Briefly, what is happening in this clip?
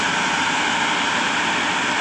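Heavy diesel machinery, an excavator and a mobile crane, running steadily under load while holding up a plant structure.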